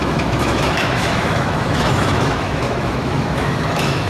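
Small indoor roller coaster train running along its track: a steady rumble of wheels on rail, with a couple of sharp clacks.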